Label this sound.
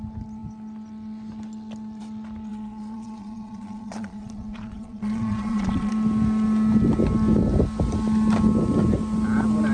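electric motor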